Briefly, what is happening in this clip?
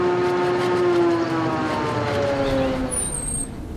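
A Claas self-propelled forage harvester and a Case Puma 185 tractor running while chopping grass silage.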